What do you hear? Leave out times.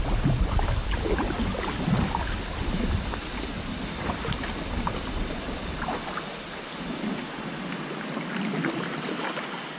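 Water splashing and dripping around a sea kayak as it is paddled: many small, irregular splashes.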